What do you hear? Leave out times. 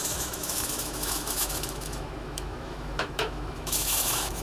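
Aluminium foil crinkling and rustling in bursts as ribs are wrapped in it by hand.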